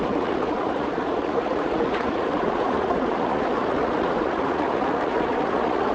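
Steady road noise of a car driving, heard from inside the car: an even rush of tyres on tarmac and engine hum.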